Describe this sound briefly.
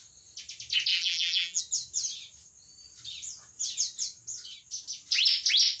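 Bar-winged prinia (ciblek) calling in repeated bursts of high, sharp chirps and fast rattling trills, with short gaps between phrases.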